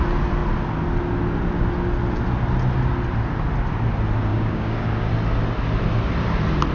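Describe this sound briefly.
Steady road traffic noise: cars running on a city street.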